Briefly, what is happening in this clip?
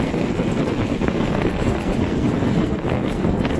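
Beker Cross 150cc motorcycle riding along a dirt track, its engine running steadily under heavy wind buffeting on the microphone.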